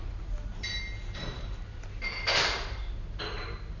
cologne, aachenerstrasse, cafe schmitz
soundmap: köln/ nrw
cafe schmitz, morgens, geschirr geräusche, kaffee zubereitung, hintergrungsverkehr der aachener strasse
project: social ambiences/ listen to the people - in & outdoor nearfield recordings - listen to the people
5 June 2008